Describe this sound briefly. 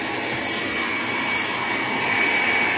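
Handheld hot-air blower running steadily with a thin high whine, drying the wet watercolour paint.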